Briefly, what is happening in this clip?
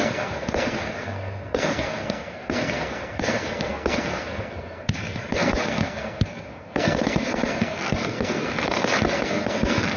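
Fireworks display.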